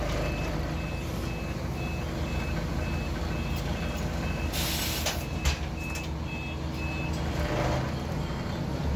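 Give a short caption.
Scania DC9-17 nine-litre diesel engine of a city bus running, heard from inside the passenger cabin.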